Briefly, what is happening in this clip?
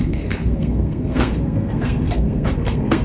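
Chewing and biting into a smash burger taco with a crisp fried tortilla shell, with many short crunches throughout.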